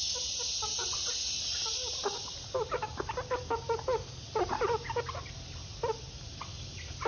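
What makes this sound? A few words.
insects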